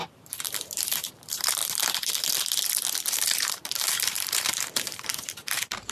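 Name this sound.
plastic packaging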